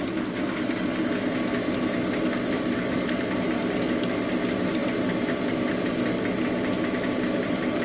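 Bench honing machine running steadily, a constant motor drone with no change in speed.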